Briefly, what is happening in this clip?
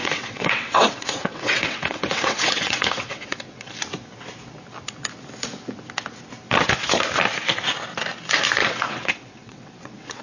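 Stickers being peeled off a glossy sticker sheet and its backing paper handled, a crackly paper crinkling in repeated bursts with short quiet spells between.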